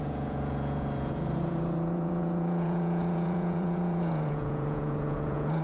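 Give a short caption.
Porsche Cayman 987.2 flat-six engine heard at the tailpipes through a Soul Performance valved cat-back exhaust with its valves open, under way on the road. The exhaust note holds steady for stretches, its pitch dropping and climbing again several times.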